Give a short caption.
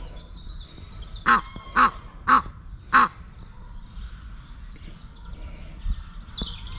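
Geese honking.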